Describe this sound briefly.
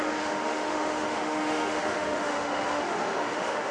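Case IH sugarcane harvester running under test as it drives.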